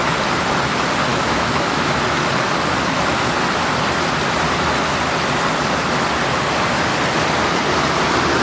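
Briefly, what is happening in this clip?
Small creek running over rocks.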